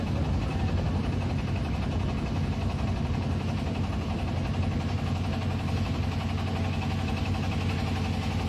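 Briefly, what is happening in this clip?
Motor boat engine running steadily with a strong low hum, over a steady hiss of water rushing past the hull.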